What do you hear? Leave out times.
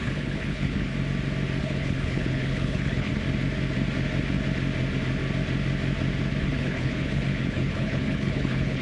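Honda X-4's 1284 cc inline-four, fitted with FCR 41 mm carburettors and an Earls Gear Wyvern exhaust, running steadily.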